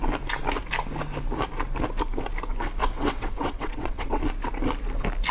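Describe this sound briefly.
Close-up mouth sounds of a person biting into and chewing a crunchy rolled food: a steady run of crisp crunches and wet chewing clicks, with a few sharper, louder bites scattered through.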